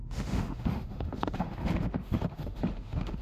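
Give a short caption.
Groceries being packed into a portable fridge: plastic packaging and bags crinkling and rustling.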